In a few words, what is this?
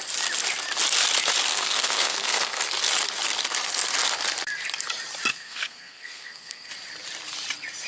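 plastic bag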